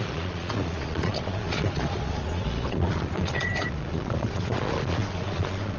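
A car engine idling with a steady low hum, with a few clicks and knocks about half a second in and a cluster of them around two and a half to three and a half seconds in.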